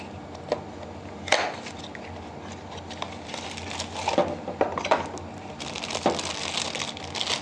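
A small cardboard box opened by hand and a pneumatic valve slid out of it: rustling and scraping of card with scattered sharp taps and clicks, busier in the second half.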